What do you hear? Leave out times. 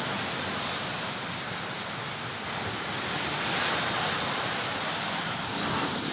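Rough storm surf washing and breaking over the shallows, a steady rushing that swells and eases slowly.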